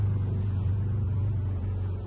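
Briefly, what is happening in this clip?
Golf-cart taxi running through floodwater: a steady low drone from the cart, with water sloshing around the wheels.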